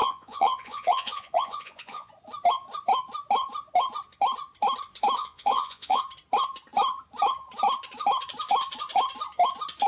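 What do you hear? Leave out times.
White-breasted waterhen calling its 'ruak ruak' call.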